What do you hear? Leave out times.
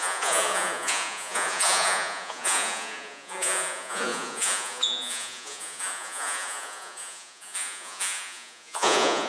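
Table tennis balls clicking off bats and table in a steady run of sharp ticks.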